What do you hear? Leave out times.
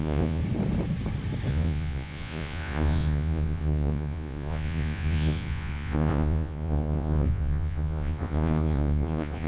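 Wind rushing over the microphone of a camera on a moving road bicycle: a loud noise that rises and falls throughout.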